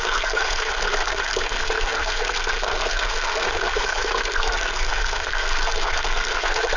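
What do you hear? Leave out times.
Running water of a stream, trickling steadily.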